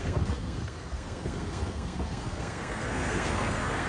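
Wind buffeting the microphone over water rushing along the hull and wake of a Twin Vee 260GFX catamaran running under its twin Yamaha 200 hp outboards. The rush of water grows louder near the end.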